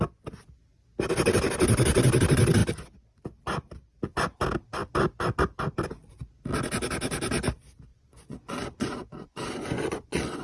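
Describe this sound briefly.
Black Sharpie permanent marker scribbling on paper: repeated bursts of back-and-forth strokes with short pauses between them.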